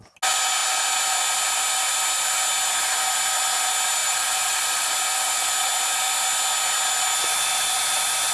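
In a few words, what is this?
lathe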